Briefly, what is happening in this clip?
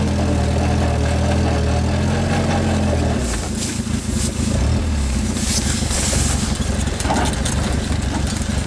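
Škoda 440 Spartak's four-cylinder engine heard from inside the cabin while driving, running with a steady note.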